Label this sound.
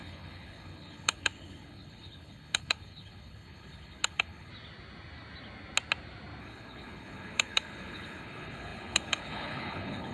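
lap timer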